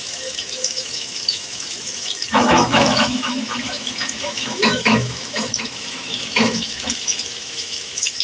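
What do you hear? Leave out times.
Doughnuts deep-frying in hot oil in a small saucepan.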